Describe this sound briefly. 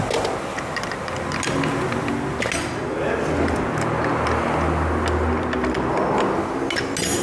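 Steel clinks and clanks of a coil-spring compressor's hooked rods being taken off a car's front strut spring.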